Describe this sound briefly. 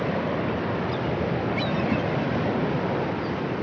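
Steady rushing noise, like surf or wind, swelling and easing slowly, with a few short high chirps scattered through it.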